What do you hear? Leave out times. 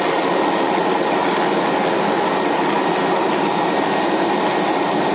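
Steady helicopter cabin noise.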